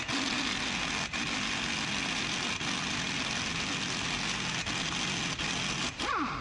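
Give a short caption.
Impact wrench hammering on a tie rod end nut to undo it.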